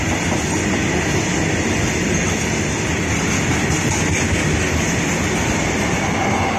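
Loaded open-top coal wagons of a freight train running past at speed: a steady rumble of steel wheels on rail with clickety-clack over the rail joints, a sharper burst of clatter about three and a half seconds in. The train noise drops away abruptly just before the end.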